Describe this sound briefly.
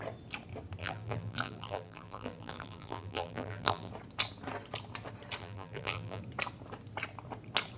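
A person chewing and eating close to the microphone, with many quick, irregular clicks and smacks of the mouth.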